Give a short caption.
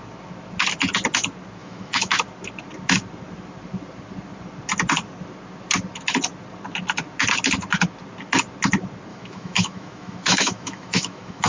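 Typing on a computer keyboard: bursts of keystrokes separated by short pauses.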